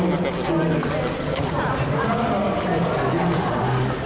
Maly Rynek, Kraków
Soundwalk along ul. Mikołajska from Rynek Główny (Main Square) to Mały Rynek, a local Pierogi Festival happening there.
August 2011